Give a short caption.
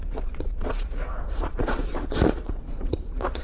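Biting into and chewing a flatbread sandwich filled with grilled sausages: a dense, irregular run of crunchy crackles, over a steady low hum.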